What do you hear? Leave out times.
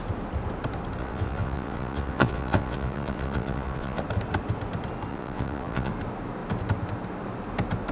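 Computer keyboard typing: irregular, uneven keystroke clicks with short pauses between bursts, over a low steady hum.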